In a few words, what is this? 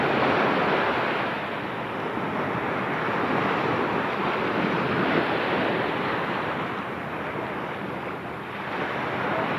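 ocean waves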